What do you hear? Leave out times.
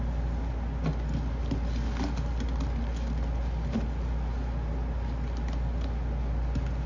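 Gloved hands squeezing and kneading a sponge loaded with thick detergent-powder paste, giving irregular wet squelches and sharp crackling pops, over a steady low hum.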